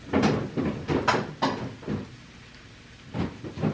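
Kitchen handling noises: a quick run of short, irregular scrapes and knocks, like utensils and a pan being handled, followed by a pause and two or three more near the end.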